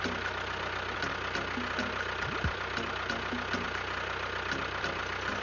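Tractor engine running at a steady idle, with faint regular clicks about twice a second.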